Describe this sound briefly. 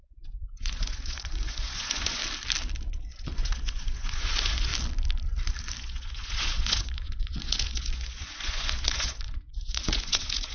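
Crunchy bingsu slime being handled close to the microphone, crackling and popping.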